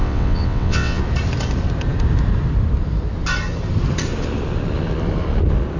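Outdoor roadside ambience: a steady low rumble, with a few sharp clicks and clinks between about a half and four and a half seconds in and a single dull thump about five and a half seconds in.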